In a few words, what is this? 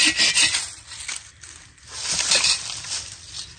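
hand saw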